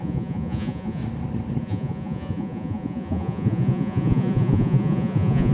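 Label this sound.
bus engine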